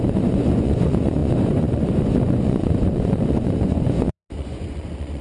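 Wind rush over a bike-mounted microphone mixed with a motorcycle engine running at road speed. About three and a half seconds in it cuts off abruptly and gives way to a quieter motorcycle engine idling.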